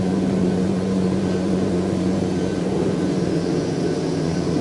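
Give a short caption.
Schindler Smart 002 machine-room-less traction elevator car travelling upward, giving a steady ride hum with a constant low motor tone.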